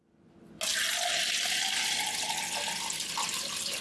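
Water poured in a thin stream into a clear plastic cup, starting suddenly about half a second in: a steady splashing pour with a faint tone that rises slightly as the cup fills.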